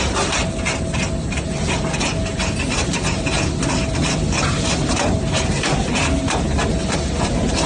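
Small metal clicks and scrapes from a display-cabinet cam lock being fitted and turned in its metal door frame by gloved hands, irregular, with three sharper clicks a little after halfway.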